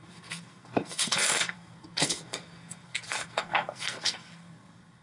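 Pages of a paperback picture book being flipped and handled: a run of short papery rustles and flaps, falling quiet near the end.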